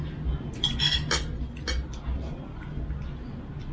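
Spoons and bowls clinking during a meal: several sharp clinks close together about a second in and another near the end, over a steady low hum.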